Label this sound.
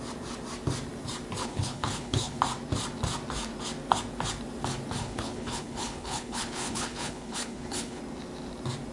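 paintbrush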